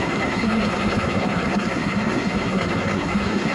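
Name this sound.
embroidery machine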